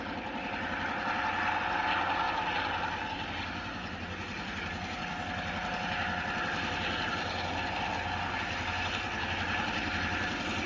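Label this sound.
diesel locomotive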